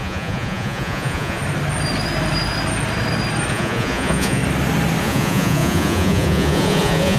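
A box truck's engine runs close by, with street traffic, growing steadily louder toward the end. There is one sharp click about halfway.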